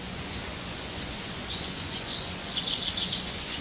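A bird singing: a run of short, high chirps, each dropping at its tail, repeated about twice a second over a steady low background hum.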